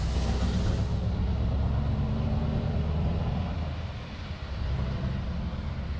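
Scania V8 truck engine pulling away, a deep drone that stays strong while the tyre hiss dies away in the first second. The engine note dips briefly about four and a half seconds in, then carries on.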